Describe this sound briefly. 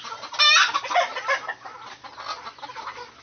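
Young chicks cheeping, a steady stream of rapid high peeps.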